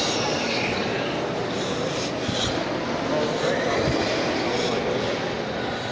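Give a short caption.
Shopping-mall food court ambience: a steady rushing hum with indistinct voices of people talking in the background.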